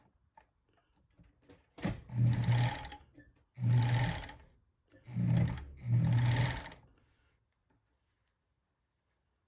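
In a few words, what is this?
sewing machine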